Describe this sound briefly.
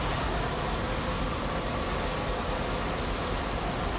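Automatic quilting production line running: a steady, even mechanical noise of machinery in operation.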